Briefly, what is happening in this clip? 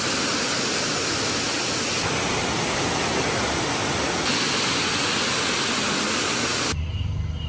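Annandale Waterfall pouring into its pool: a steady rushing hiss of falling water.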